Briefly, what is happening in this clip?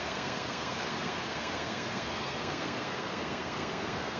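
Middle McCloud Falls, a wide curtain waterfall, pouring into its plunge pool: a steady rush of falling water.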